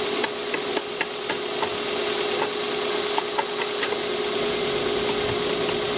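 Belt grinder running steadily with a constant whine, while a knife blade is dipped into a bucket of cooling water beside it, with small splashes and clicks. It cuts off abruptly near the end.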